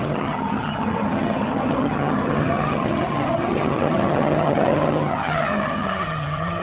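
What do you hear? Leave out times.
Two drift cars in a tandem run, their engines revving up and down hard while the tyres squeal and skid continuously, loud throughout.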